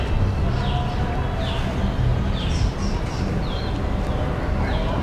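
A bird calling repeatedly, short falling chirps about once a second, over steady outdoor background noise.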